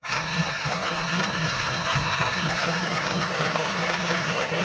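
Small electric mini sewing machine running steadily as it stitches through fabric, with a low-powered motor hum and needle mechanism. It cuts in abruptly just after the start and keeps an even pace.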